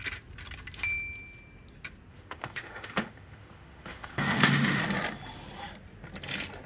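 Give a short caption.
Plastic toy Thomas the Tank Engine rolling on a wooden tabletop.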